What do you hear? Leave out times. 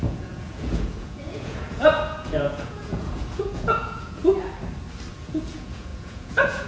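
A man's short grunts and wordless exclamations, several in a row, from the effort of walking on his hands, with soft low knocks of hands on a gym mat between them.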